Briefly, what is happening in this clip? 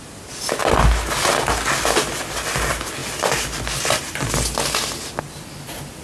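Molded blocks of baking soda crushed and squeezed in bare hands.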